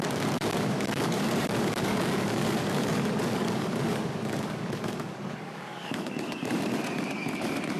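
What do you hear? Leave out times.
Mascletà: a dense, unbroken barrage of firecracker bangs (masclets) going off in rapid succession.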